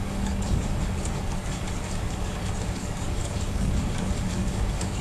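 Wire balloon whisk stirring a thin egg, milk and sugar batter in a mixing bowl, its tines ticking lightly and irregularly against the bowl. The whisking is to dissolve the sugar into the beaten eggs.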